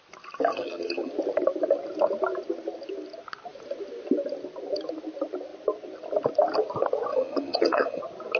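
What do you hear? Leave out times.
Underwater gurgling and crackling, muffled through a camera housing, with many small clicks and knocks from a diver handling a speared carp.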